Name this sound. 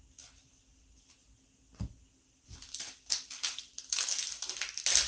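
card pack wrapper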